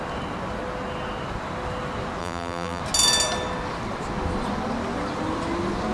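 Tram at a standstill with a steady electrical hum. Halfway through comes a short, bright ringing chime, the loudest moment. After it the traction motors begin to whine, rising in pitch as the tram pulls away.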